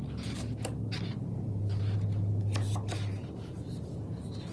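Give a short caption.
Pages of a hardcover picture book being turned and handled: soft paper rustles and brushing sounds, a few at a time, over a low background hum.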